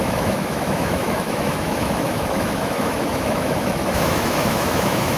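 Small mountain river rushing over rocks in white-water rapids: a steady, even rush of water.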